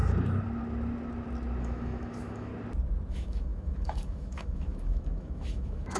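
Car cabin noise: a steady low rumble of the engine and road heard from inside the car, with a faint steady hum over it.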